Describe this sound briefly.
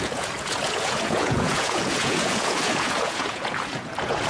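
Water splashing in the shallows as paddlers jump out of an inflatable canoe and wade it ashore, in several surges over a steady rush of noise.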